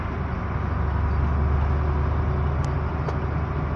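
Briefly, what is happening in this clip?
Isuzu FTR truck's diesel engine running steadily under way, heard from inside the cab over road noise.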